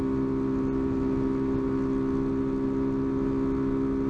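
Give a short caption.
Small motorcycle engine running steadily at an even cruising speed, its pitch holding level, with wind rumbling on the helmet-mounted microphone.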